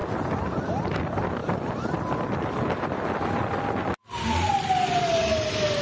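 Wind buffeting the microphone over street traffic noise while moving. After a brief cut about three and a half seconds in, a police siren wails, its pitch sliding slowly down and then rising again.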